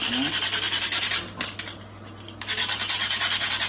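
Whole nutmeg being grated on a small hand grater: quick, rhythmic scraping strokes, several a second, stopping for about a second in the middle and then starting again.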